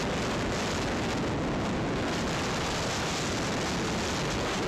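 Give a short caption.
Loud, steady wind buffeting on the microphone while travelling at speed along a road, mixed with vehicle and road noise.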